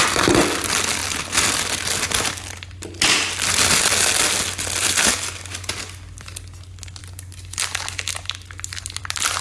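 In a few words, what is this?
plastic packaging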